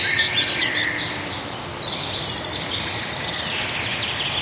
forest after rain 210429 0075
Forest birds singing after rain in april.
ambient, nature, birdsong, bird, ambience, ambiance, spring